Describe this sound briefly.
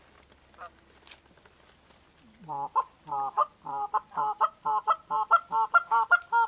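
Canada goose honks and clucks: a few single calls.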